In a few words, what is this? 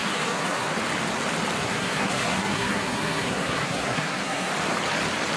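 wind and waves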